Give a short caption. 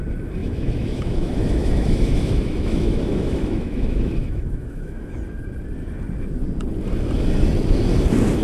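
Wind buffeting the microphone of a pole-held camera in a paraglider's airflow.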